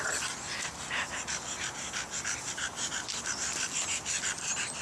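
Bulldog panting quickly and steadily with its mouth open, short breathy puffs about two or three a second.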